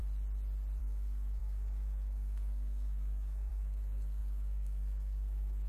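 Steady low hum with a ladder of overtones, loud and unchanging throughout.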